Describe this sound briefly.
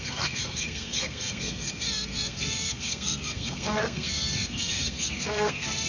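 Honey bee caught in a spider's web buzzing faintly in short, irregular bursts as it struggles against the spider.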